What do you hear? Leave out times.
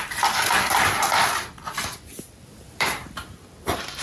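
A cat's paws scraping and rustling at a homemade cardboard treat-puzzle board as it fishes in the holes.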